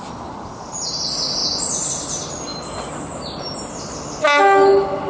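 Birds singing, then near the end a diesel locomotive's horn sounds one short, sudden blast that fades away. The locomotive is a green BR Class 40 hauling a heritage passenger train.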